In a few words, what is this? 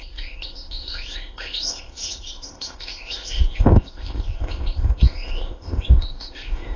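goldfinch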